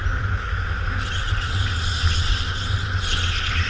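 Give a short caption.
Kart running steadily with a constant whine.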